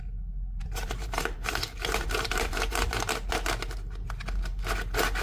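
Plastic dinosaur-shaped 2x2x3 twisty puzzle turned rapidly in the hands for about five seconds, its pieces clacking and rattling in quick irregular clicks. It is freshly lubed, and the turning still catches.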